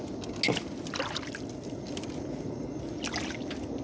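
Water splashing and trickling as a gill net is hauled over the side of a small boat, over a steady low wash. There is one sharp hit about half a second in and softer splashes near one second and three seconds.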